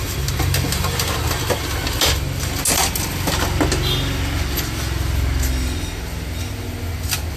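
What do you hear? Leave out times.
The cover of an APC Back-UPS 600 being lifted off, turned over and set down, with several sharp clicks and knocks of the casing. A steady low rumble runs underneath.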